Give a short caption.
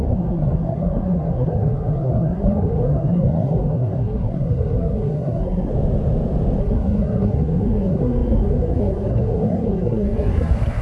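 Jet airliner noise.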